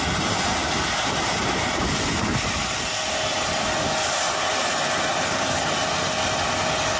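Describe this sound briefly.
A light turbine helicopter with a shrouded Fenestron tail fan runs on the ground before takeoff: a steady turbine whine over rotor noise.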